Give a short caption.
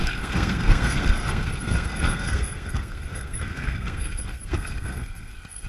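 Mountain bike riding fast down a loose rocky trail: tyres rolling and crunching over stones, the bike rattling and knocking over the rocks, with wind buffeting the microphone.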